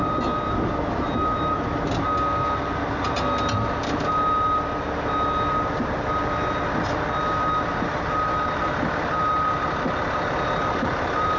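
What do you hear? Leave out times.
Backup alarm on heavy equipment beeping steadily as a machine reverses, over a diesel engine running.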